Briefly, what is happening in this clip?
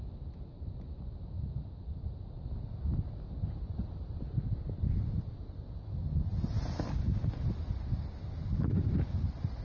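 Small Class 1 firework fountain hissing faintly as it sprays sparks.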